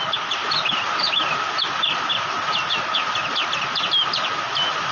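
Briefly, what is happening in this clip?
White-eye (pleci) chirping and twittering: a dense stream of very short, high chirps in quick runs, used as a lure call to get other pleci singing. Underneath lie a steady hum and the even hiss of rain.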